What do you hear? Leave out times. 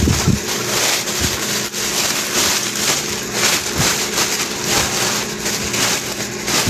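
A thin clear plastic bag crinkling and rustling as it is handled around a cloth-wrapped handbag.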